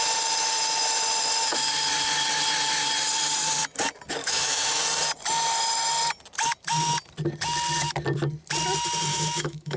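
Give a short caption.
Hyper Tough cordless drill spinning a wire brush against a rusty cast iron skillet: a steady motor whine over wire scratching, scrubbing the rust off.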